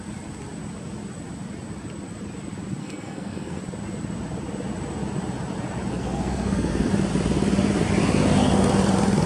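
Engine drone that grows steadily louder from about five seconds in, as a motorised vehicle or aircraft approaches.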